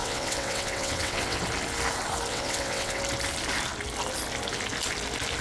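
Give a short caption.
Long beans and chicken simmering in coconut milk in a pot: a steady bubbling hiss, with a spatula stirring through the food and a couple of sharp clicks against the pot.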